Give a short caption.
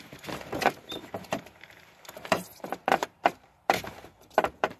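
Irregular metallic clicks and clunks as a Lexus IS300's 2JZ-GE inline-six is turned over slowly by hand with its timing belt exposed.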